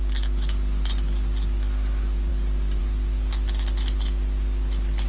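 Steady low electrical hum with faint, scattered soft clicks and ticks in small clusters, from a dense foundation brush being buffed over the skin.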